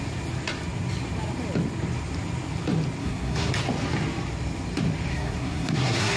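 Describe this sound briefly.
Metal spoon knocking and scraping against a metal cooking pot as diced potatoes are tipped in and the vegetables stirred: a string of separate clanks.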